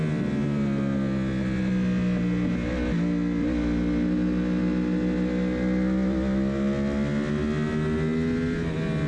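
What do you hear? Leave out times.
Sport motorcycle engine heard onboard at track speed, its revs rising and falling repeatedly as the rider works the throttle and changes down from fifth to third gear for corners.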